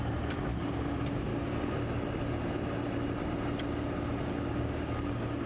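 Cummins diesel engine of a Dodge Ram pickup running steadily as the truck drives, heard from inside the cab as a constant low drone.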